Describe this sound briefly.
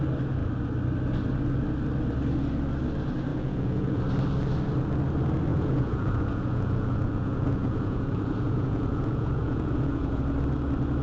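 Mercedes-Benz Citaro city bus engine running.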